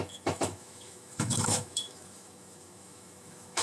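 Copper wire clinking faintly against a small glass jar as it is lifted out of the patina solution: a few light clicks, a short louder clatter about one and a half seconds in, and one last click near the end.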